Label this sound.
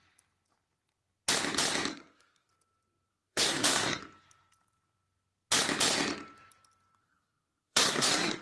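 pistol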